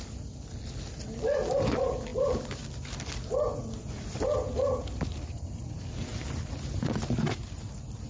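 An animal calling in three short runs of quick, evenly pitched notes, about one and a half seconds in, then around three and a half and four and a half seconds. Crackling and rustling of dry undergrowth, loudest near the end.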